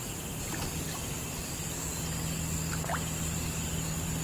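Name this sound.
insects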